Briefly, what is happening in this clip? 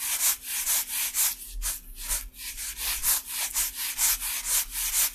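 Sand shaken back and forth inside a small plastic bottle close to the microphone.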